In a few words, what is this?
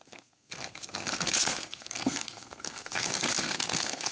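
plastic bag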